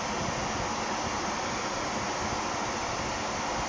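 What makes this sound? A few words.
hair dryer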